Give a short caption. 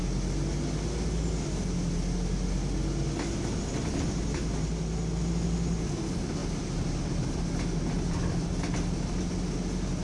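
Scania N230UD double-decker bus's five-cylinder diesel engine running, heard inside the upper deck with body noise.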